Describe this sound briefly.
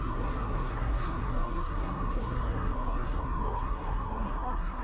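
Fire engine siren wailing, heard from inside the truck's cab.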